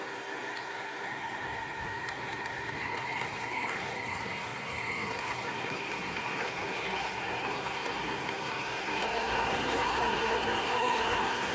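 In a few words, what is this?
electric mixer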